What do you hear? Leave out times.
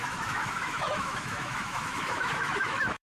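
A shed full of broiler chickens calling at once, many birds clucking and peeping in a steady, dense chatter.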